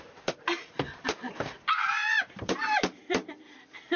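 Party balloons burst one after another with a knife: a quick, uneven series of sharp pops, about seven in four seconds.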